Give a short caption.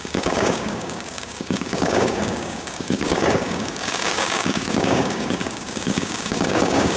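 Night Sky Storm Cat 3 combination Roman candle firing.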